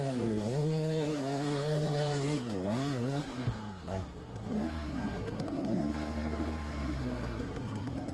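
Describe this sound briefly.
2011 KTM 250 EXC two-stroke dirt bike engine revving up and down while riding up a muddy trail.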